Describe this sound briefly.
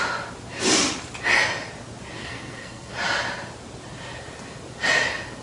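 A woman breathing hard while holding a forearm plank.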